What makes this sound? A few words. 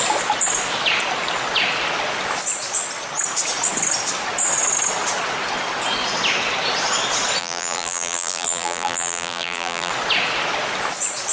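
birds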